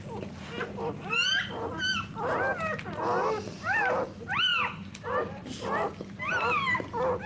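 Newborn golden retriever cross puppies squealing: a run of short, high cries that rise and fall in pitch, about two a second.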